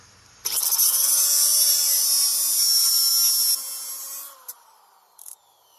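Cutoff wheel (whiz wheel) grinding through a metal stud: it starts up sharply under a second in with a loud, high grinding hiss for about three seconds, then the wheel spins down with a falling whine that fades out. A couple of light clicks follow.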